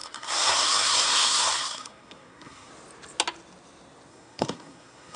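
Electric ratchet whirring for about a second and a half as it spins out a bolt, then three short sharp clicks of metal on metal.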